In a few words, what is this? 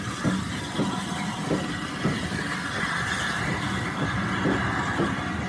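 train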